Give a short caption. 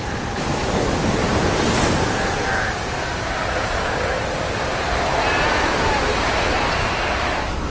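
Steady surf washing on the beach, with South American sea lions in the colony calling at intervals over it.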